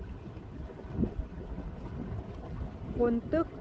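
Low steady rumble of a boat under way on the river, with wind buffeting the microphone and a short thud about a second in.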